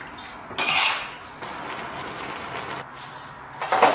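A utensil stirring and tossing pasta in a stainless steel frying pan, with a scraping rattle about a second in. Near the end there is a sharper clatter with a short ring.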